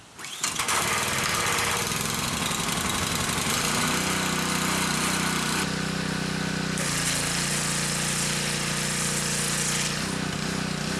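Pressure washer starting up about half a second in and running steadily, its 0-degree nozzle's straight jet hissing as it cuts into the dirt. The hiss of the spray falls away briefly about five and a half seconds in and again near the end while the machine keeps running.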